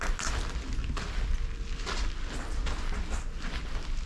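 Footsteps on a debris-covered floor: a series of short, irregular steps.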